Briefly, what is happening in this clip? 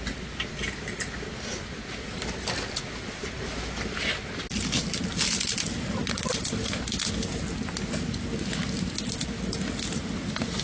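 Boiled bamboo shoots being peeled by hand: soft, irregular tearing and crackling as the husk layers are stripped off, with a few louder snaps.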